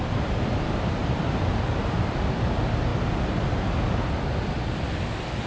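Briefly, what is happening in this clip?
Steady rushing noise of river water, heaviest in the low end.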